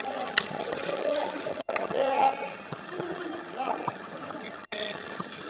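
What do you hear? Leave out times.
Footballers calling and shouting to each other during a small-sided passing drill, with the thuds of the ball being kicked. The sound drops out for an instant several times where the footage is cut.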